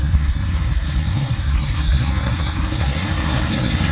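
Synergy E5 electric RC helicopter in flight: a steady high whine from its electric motor and drivetrain over the low, fluttering noise of the spinning rotor blades.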